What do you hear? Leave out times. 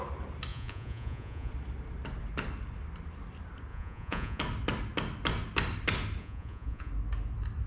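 Mallet tapping a screwdriver used as a drift, driving the timing-chain sprocket onto a V6 engine's snout, a tight fit.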